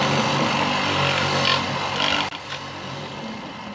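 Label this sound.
coconut grater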